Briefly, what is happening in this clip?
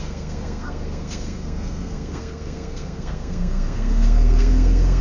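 Diesel engine of a Dennis Dart SLF single-deck bus idling steadily.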